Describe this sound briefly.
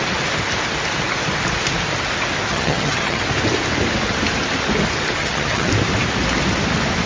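Heavy rain pouring steadily onto a roof, a dense, even hiss, with low rumbles of thunder swelling and fading a few times.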